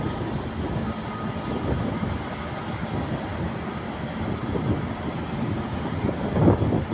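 Diesel engines of a Caterpillar tracked excavator and crawler bulldozers running steadily, a low engine noise that swells briefly about six and a half seconds in.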